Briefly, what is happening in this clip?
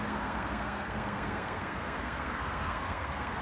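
Steady street traffic noise: a continuous mix of car and van engines and tyres on the road.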